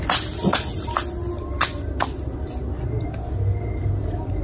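Five short, sharp clicks or cracks, irregularly spaced, within the first two and a half seconds, the first the loudest.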